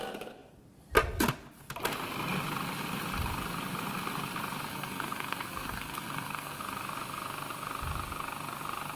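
Electric food processor running steadily for about seven seconds, chopping pumpkin and cauliflower pieces into coarse crumbs, then switched off near the end. It is preceded by a few sharp knocks as the pieces go into the plastic bowl.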